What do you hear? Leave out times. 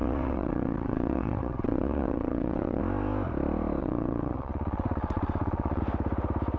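Honda CRF450RL's single-cylinder four-stroke engine through a Yoshimura RS4 full exhaust, on the move and revving up and down again and again as the throttle is worked.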